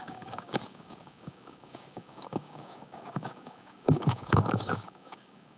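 Handling noise as a glittery fabric pouch and its cardboard tag are turned over in the hands: scattered light rustles and taps, with two much louder knocks about half a second apart a little past the middle.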